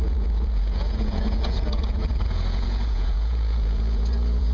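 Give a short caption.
Air-cooled 2.0-litre Porsche 914 flat-four on dual Weber carburettors, heard from onboard a VW Ritter buggy while driving.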